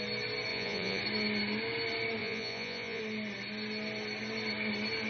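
Upright bagless vacuum cleaner running while it is pushed forward and backward over carpet: a steady motor hum whose pitch wavers slightly as it moves.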